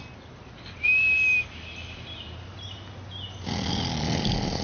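A short, steady, high whistled note like a bird call, a few faint chirps, then a breathy rushing sound lasting about a second near the end.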